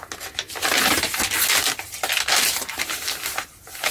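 Paper pages of a handmade junk journal rustling and crinkling as they are handled and turned, in several short, uneven rustles.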